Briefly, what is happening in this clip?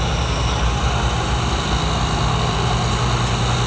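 Diesel engine of a 1998 Barko 160 log loader running steadily.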